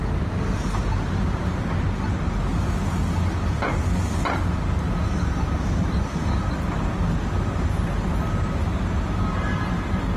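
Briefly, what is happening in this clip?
Busy city street ambience.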